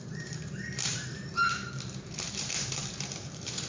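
Plastic 3x3 Rubik's cube being turned quickly in the hands: an irregular run of clicks and clatters from its layers snapping round, the sharpest about a second in, around two and a half seconds in, and near the end.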